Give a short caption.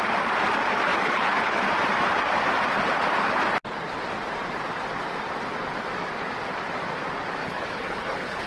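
A small icicle-fringed stream running over rocks, a steady splashing flow of water.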